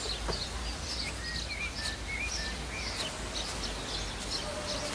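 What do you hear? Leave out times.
Outdoor ambience of songbirds chirping and twittering in many short, high calls over a steady background hiss and low rumble.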